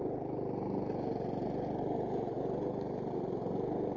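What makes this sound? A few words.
lawn mower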